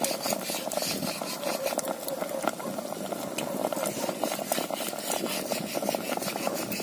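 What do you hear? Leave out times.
Pot of fish paksiw simmering over a split-wood fire, with the fire crackling: a steady noise full of small pops and crackles.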